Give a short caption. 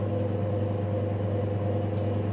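A steady low hum.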